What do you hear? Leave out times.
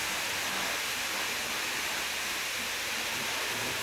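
High-pressure washer spraying water onto a car: a steady hissing spray with a steady low hum underneath.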